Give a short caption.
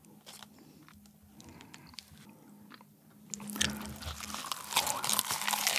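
Close-miked chewing and crunching of a lettuce wrap of pork trotter and raw fish, the fresh lettuce and vegetables crunching crisply.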